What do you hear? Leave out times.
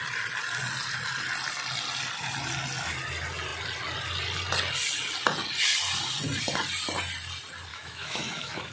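Tomato-and-chili sambal frying in a wok, a steady sizzling hiss, while a metal spoon stirs and scrapes against the pan with scattered clinks.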